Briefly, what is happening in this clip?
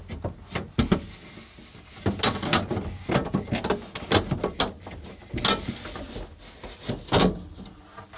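Plastic refrigerator shelf frame being worked into its supports on the plastic liner: a run of irregular plastic knocks and clicks.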